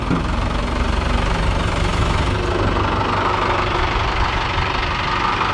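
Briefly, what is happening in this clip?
Mahindra 575 DI tractor's four-cylinder diesel engine running steadily while pulling a loaded trolley through a slow turn.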